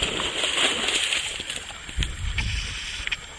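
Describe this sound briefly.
A Fila Brasileiro dog wading through shallow lake water, its legs making scattered small splashes.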